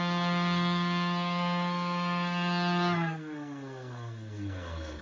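Porter-Cable palm sander mounted on a 2x4 screed board, running with a steady electric motor whine to vibrate the board. About two and a half seconds in it is switched off, and its pitch falls away as the motor winds down.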